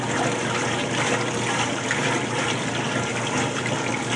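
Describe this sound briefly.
Top-loading washing machine filling: a stream of water pouring from the fill spout into the tub, splashing steadily.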